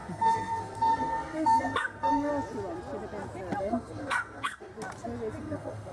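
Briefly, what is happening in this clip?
Dogs barking in short single and double barks, about five in all, over crowd chatter.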